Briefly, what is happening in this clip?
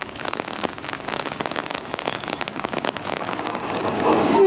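A steady hiss of rain while an Indian Railways WAP-4 electric locomotive approaches.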